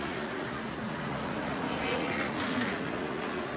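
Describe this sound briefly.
A pack of late model stock cars racing, their V8 engines running hard without a break. The engine pitch repeatedly rises and falls as the cars brake into the turn and accelerate out.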